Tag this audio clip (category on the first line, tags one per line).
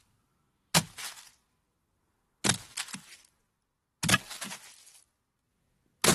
Sound effects > Natural elements and explosions
autumn
cone
field-recording
hit
impact
leaves
pine-cone
rustle
stereo
throw